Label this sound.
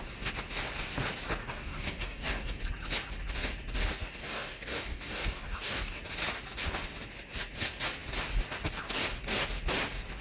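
rake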